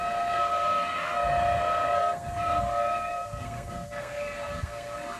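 Outdoor tornado warning siren sounding a steady, held tone, with a low rumble of wind on the microphone underneath.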